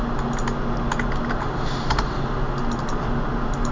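Light, irregular taps of computer keys, a few a second, over a faint steady low hum.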